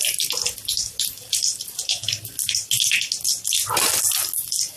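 Hot oil sizzling and crackling in a frying pan where masala-coated rohu fish pieces are frying, in quick irregular crackles with a louder stretch about four seconds in.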